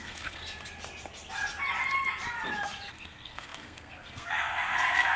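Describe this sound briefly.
Chickens calling: four drawn-out, crow-like calls, with a few sharp knocks between them and a low steady hum underneath.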